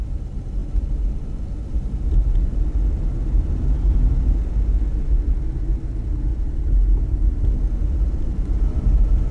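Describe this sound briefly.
Low, steady in-cabin rumble of a Volvo 264GL driving at about 48 km/h, its B27E PRV V6 engine running very quietly under the road noise.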